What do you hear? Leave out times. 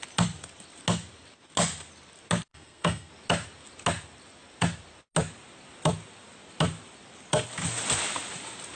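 Machete chopping into a sapling's trunk: a few lighter knocks.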